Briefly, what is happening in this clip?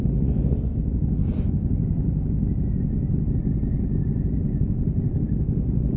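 Yamaha Lagenda 115ZR moped engine running under way through traffic, its revs rising and falling repeatedly as it pulls away and slows.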